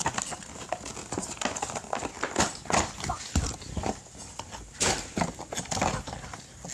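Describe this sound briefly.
Toy monster truck packaging being handled and opened by hand: irregular cardboard and plastic rustling with many sharp clicks and snaps.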